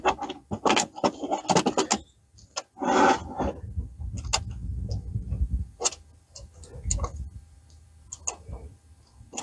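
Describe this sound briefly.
Irregular clicking and ticking of hand tools and fasteners as the bolts of a front A-arm guard are worked in by hand.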